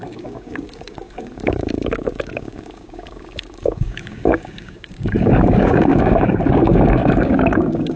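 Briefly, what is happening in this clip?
Scuba diver's exhaled breath bubbling out of the regulator, heard underwater.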